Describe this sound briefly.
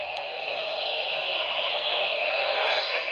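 Weather-band radio receiver hissing with steady static and no voice coming through, the sound thin and narrow like a small radio speaker.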